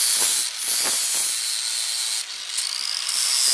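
Electric angle grinder with a sanding disc running at speed: a high, steady whine with a hiss, its pitch sagging a little and recovering, then it stops near the end.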